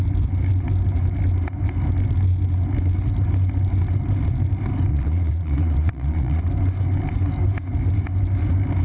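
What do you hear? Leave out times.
Steady low rumble of wind and road vibration picked up by a seat-post-mounted action camera on a bicycle rolling along a paved path.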